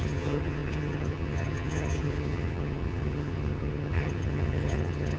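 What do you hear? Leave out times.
Steady wind rumble buffeting the microphone by the river, with a few faint light clicks.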